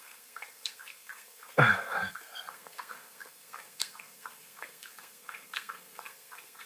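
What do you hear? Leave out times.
Pug × Jack Russell cross dog lapping water from a bowl.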